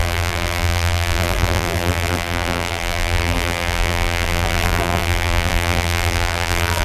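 Steady roar of the Horseshoe Falls at Niagara and the churning water below it, heard up close through heavy spray, with wind buffeting the microphone in low rumbling gusts, strongest a little after half a second in.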